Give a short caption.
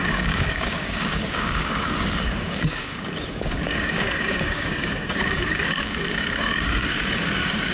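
Radio-controlled scale rock crawler driving over bare granite, its electric motor and gears whining and rising and falling in pitch with the throttle, mixed with tyres scraping and crunching on the rock.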